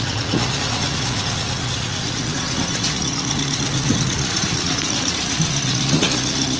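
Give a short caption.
Zastava Yugo's four-cylinder engine running under load as the little car pushes a dead car along, its note rising and falling a few times with the throttle.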